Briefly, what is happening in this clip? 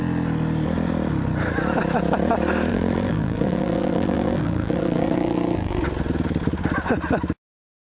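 Dirt bike engine running while riding, its pitch rising and falling with the throttle.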